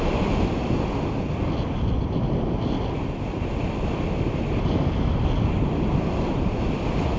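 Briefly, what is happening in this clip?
Wind rushing over the microphone of a camera carried by a paraglider in flight.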